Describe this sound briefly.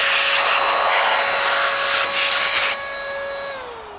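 Chemical Guys ProBlow handheld car dryer running at full speed, its motor whining steadily over a loud rush of air as it blows water out of a car's fuel filler recess.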